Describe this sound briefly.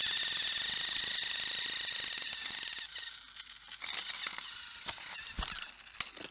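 Small electric motor of a battery-powered toy Thomas engine on plastic track.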